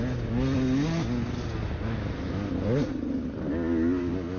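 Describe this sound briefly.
Dirt bike engine revving up and down over and over as it is ridden off-road.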